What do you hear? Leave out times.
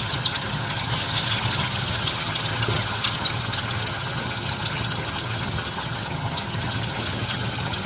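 Marinated chicken pieces deep-frying in hot oil.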